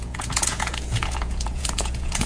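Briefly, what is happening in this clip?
Fingers handling an inline load resistor and thin wires while mounting it on the back of an LED third brake light: scattered small clicks and plastic crinkling.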